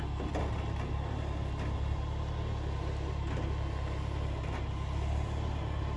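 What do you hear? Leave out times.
Hummer H3's engine running at low revs as the SUV crawls slowly over rock ledges: a steady low rumble, with a few faint clicks.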